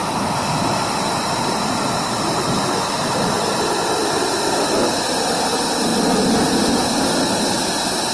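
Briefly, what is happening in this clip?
Lockheed Martin F-22 Raptor's twin Pratt & Whitney F119 afterburning turbofans running loud and steady as the jet flies overhead, a continuous roar with a slowly sweeping, whooshing shift in its tone as the aircraft moves across the sky.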